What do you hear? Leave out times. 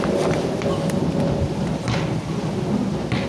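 Handling noises of small parts and a can being moved and set down: a few light knocks and clicks.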